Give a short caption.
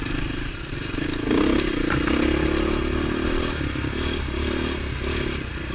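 Beta 450 RR single-cylinder four-stroke dirt bike engine running under the rider, revs rising and falling repeatedly with the throttle, with scattered clatter and knocks from the bike on the rough trail.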